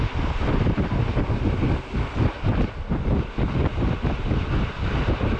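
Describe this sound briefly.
Rhaetian Railway metre-gauge train running at speed: a steady rushing rumble, with wind buffeting the microphone.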